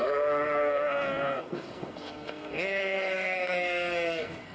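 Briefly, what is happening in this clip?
Sheep bleating again and again.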